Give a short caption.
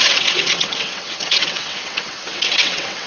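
Plastic sheet crinkling and a plastic food box clicking as coated rolls are set into it, in about four short bursts.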